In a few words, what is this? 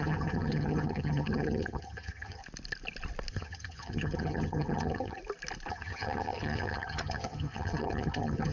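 underwater water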